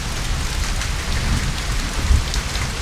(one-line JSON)
{"title": "Melle, Bakumerst. Germany - Thunderstorm, Rain and Birds", "date": "2017-06-15 18:00:00", "description": "Recorded with Zoom H6 earworm 3 microphone and dummyhead, use headphones", "latitude": "52.22", "longitude": "8.32", "altitude": "85", "timezone": "Europe/Berlin"}